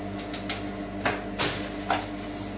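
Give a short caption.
Kitchen extractor hood fan running with a steady hum, drawing off the smell of frying.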